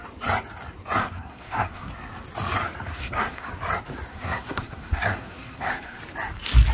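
English bulldog growling and grunting in short bursts, a little more than one a second, while tugging on a rope toy, with a loud thump near the end.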